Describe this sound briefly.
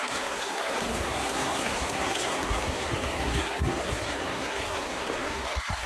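A shallow mountain brook running over a stony bed, with a steady, even babble of water.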